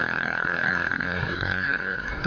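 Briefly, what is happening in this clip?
A motor vehicle passes on the road.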